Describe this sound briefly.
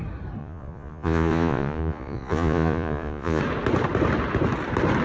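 Aerial firework shells bursting.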